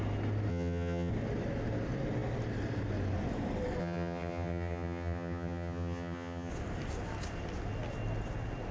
XIX. kerület, Budapest, Magyarország - street vendors
Street vendors outside the underground station selling peppers, radishes and lilies of the valley. (Also a nice example of folk etymology: the man shouting "vitaminpaprika" instead of "pritamine paprika") A tram leaves towards the end.